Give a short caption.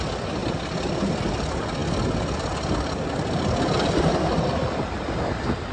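Two British Rail Class 25 diesel locomotives working together at the head of the train, their engines under power as it pulls away, heard from an open carriage window along with the carriage running over the rails.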